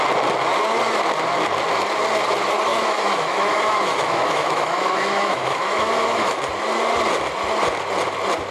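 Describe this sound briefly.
Electric countertop blender with a few light clicks.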